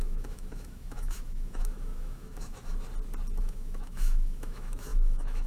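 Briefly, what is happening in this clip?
Stylus scratching and tapping on a pen tablet in quick, irregular short strokes as an equation is handwritten, over a steady low electrical hum.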